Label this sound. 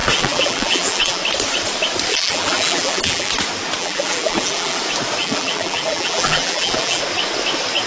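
animal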